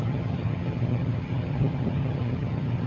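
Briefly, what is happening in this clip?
A steady low hum.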